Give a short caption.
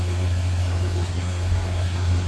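Street ambience of passing traffic at a busy intersection.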